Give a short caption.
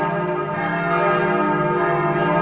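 Several large church bells swinging and ringing together in a full peal, their strokes overlapping into a steady wash of tones.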